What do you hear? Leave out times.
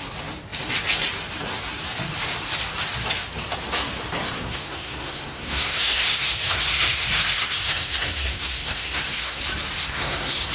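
Hand sanding (flatting) of the primed steel engine-bay panels of a Honda CR-X body shell: a rapid back-and-forth scrubbing.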